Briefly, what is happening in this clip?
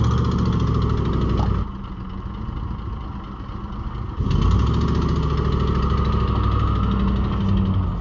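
Pickup truck engine running as it reverses a boat trailer down a launch ramp.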